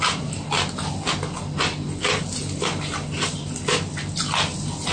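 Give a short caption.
Mouth chewing crispy fried chicken (ayam geprek).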